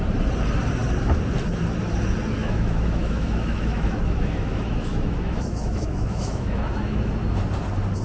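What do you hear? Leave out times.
Downtown street traffic: cars and other vehicles driving past at close range, a steady low engine and tyre rumble.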